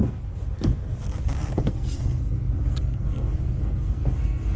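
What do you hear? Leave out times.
A steady low mechanical hum under a few short sharp knocks.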